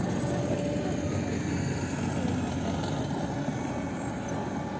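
Steady low rumbling noise with no distinct events, heaviest in the low range.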